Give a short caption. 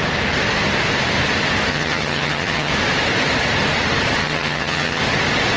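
Heavy rain pouring down, a dense, even rush that holds steady throughout.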